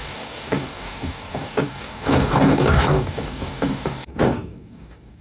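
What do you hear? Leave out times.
Bungeoppang batter sizzling in fish-shaped griddle moulds, a steady hiss.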